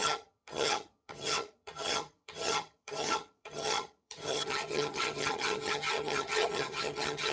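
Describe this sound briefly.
Flat hand file rasping back and forth across a steel part of an old adjustable wrench held in a vise.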